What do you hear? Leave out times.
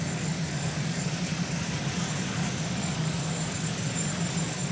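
Marine One, a Sikorsky VH-3D Sea King helicopter, running on the ground with its rotors turning. Its twin turbines and rotor make a steady, loud noise with a strong low hum that does not change.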